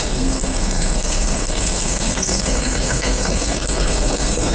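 Hot oil in an electric deep fryer bubbling and sizzling around cornflake-breaded rolls as they fry: a steady hiss with scattered small crackles.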